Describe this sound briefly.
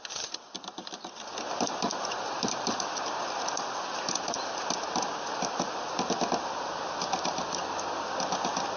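Great tit pecking at a window bird feeder: rapid, irregular clicks and taps of its bill.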